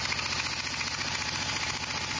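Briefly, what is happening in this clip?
Kirloskar MegaT 15 power tiller's single-cylinder diesel engine running steadily under load, belt-driving a grain processing machine.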